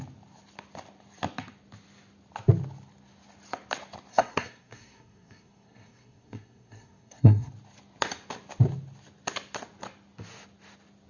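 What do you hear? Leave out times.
Tarot cards being handled and dealt one at a time onto a cloth-covered table: irregular soft thumps as each card is set down.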